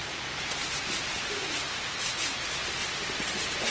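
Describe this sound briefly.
Jeep Wrangler JK Unlimited's engine running low and steady as it crawls slowly over a rocky, muddy obstacle, under a steady outdoor hiss, with a few faint clicks.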